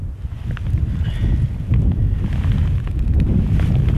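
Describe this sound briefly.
Wind buffeting the microphone in a gusting low rumble, over irregular snaps, cracks and scrapes of dry birch sticks being handled and stacked for a fire.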